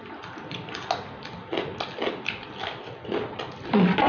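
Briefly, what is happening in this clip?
Close-up eating sounds: small wet mouth smacks and chewing, and fingers working rice on plastic plates, as people eat by hand.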